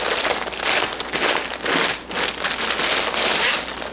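Clear plastic packaging of a cross-stitch kit crinkling and rustling in a run of irregular crackles as hands open it.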